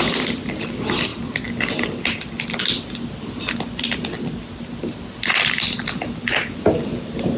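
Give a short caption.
Thin plastic wrapping and a water-soaked white fibrous pad crinkled, squeezed and torn apart by hand in a bowl of water, with water dripping back into the bowl: faint, irregular crackles and wet squishes.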